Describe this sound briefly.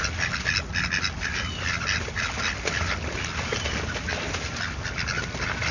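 Ducks quacking repeatedly over a steady low rumble, with water splashing as a Muscovy duck bathes and flaps in the pond.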